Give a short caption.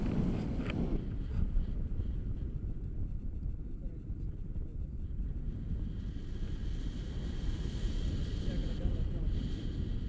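Wind buffeting the microphone of a camera held out on a pole from a tandem paraglider in flight.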